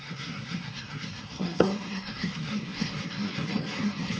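A sponge wet with white spirit rubbing over the textured wax surface of a sculpture, blending freshly filled wax into it. A steady low hum runs underneath, and there is a single knock about one and a half seconds in.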